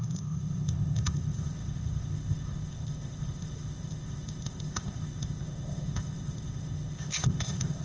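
A steady low hum with scattered faint ticks. About six and a half seconds in, a sharp knock is followed by light splashing and clicks as a bamboo pole with a metal fork tip is pushed through shallow water.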